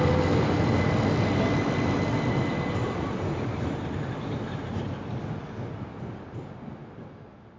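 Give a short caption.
An electric multiple unit train passing slowly on a curve.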